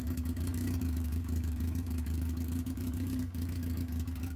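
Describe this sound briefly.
1980 Honda CB750's air-cooled inline-four engine idling steadily through an open, heat-wrapped 4-into-1 header with no tip fitted.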